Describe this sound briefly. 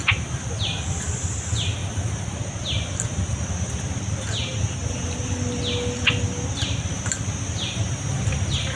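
Outdoor rural ambience: a steady high insect drone.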